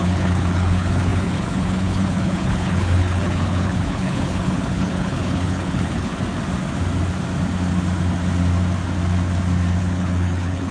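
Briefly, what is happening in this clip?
Kubota DC-70G combine harvester's diesel engine running steadily under load while it cuts and threshes rice, with the noise of the cutting and threshing works over the engine hum. It grows gradually fainter as the machine moves away.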